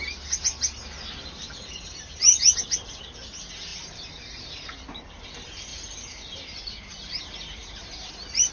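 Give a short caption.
Canaries chirping.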